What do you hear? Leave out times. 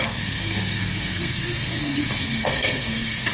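Green onions sizzling as they fry in sesame oil with minced garlic in a nonstick skillet, stirred with a spatula that taps and scrapes against the pan many times. Short squeaky sounds come and go among the taps.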